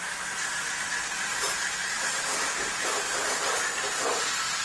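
Steady hiss of room tone, with a few faint short sounds about two seconds in and again near the end.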